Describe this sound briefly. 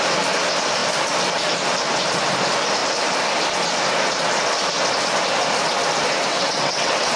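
Airbus A330-243's Rolls-Royce Trent 700 jet engines running, a steady loud rush with a faint whine.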